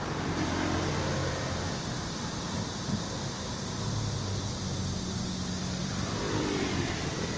대한민국 서울특별시 서초구 서초대로 389 - Bus stop, Cicada
Bus stop, Cicada
버스정류장, 매미 울음소리
9 August 2019, ~13:00